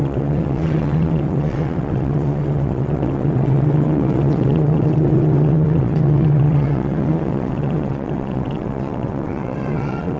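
A low, steady mechanical hum that swells through the middle and then eases off. A high-pitched animal call starts right at the end.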